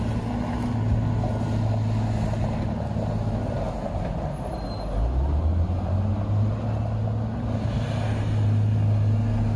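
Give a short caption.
Diesel engine of a Hindustan wheel loader working close by, its note dropping and rising again several times as the loader scoops and lifts crushed stone. A few bursts of hiss stand out.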